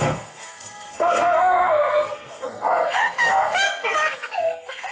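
A dog vocalizing loudly, starting suddenly about a second in, in a string of calls that rise and fall in pitch.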